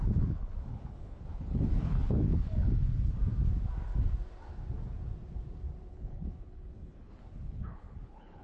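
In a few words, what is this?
dog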